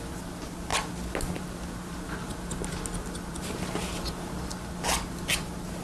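Hair-cutting scissors snipping wet hair: two pairs of short sharp snips, each pair about half a second apart, one about half a second in and one near the end, over a faint steady hum.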